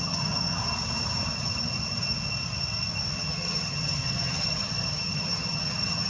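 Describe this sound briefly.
Steady outdoor background drone: a constant high-pitched whine over a low rumble, cutting in abruptly and holding even.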